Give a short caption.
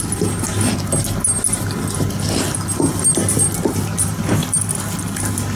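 A labradoodle eating from and licking a stainless-steel dog bowl: irregular smacking, chewing and licking clicks.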